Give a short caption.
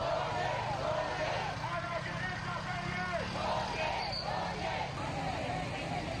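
A street protest crowd chanting and shouting, many voices overlapping, over the low steady hum of motorcycle engines moving with the march.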